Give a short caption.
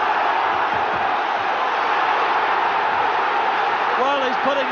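Large boxing arena crowd cheering and shouting continuously, a dense wall of voices, as a fighter presses an attack.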